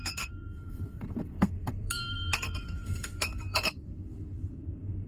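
Glass beer bottles clinking against each other as they are set down: a quick run of clinks, two of which ring on clearly for about a second, dying away about four seconds in.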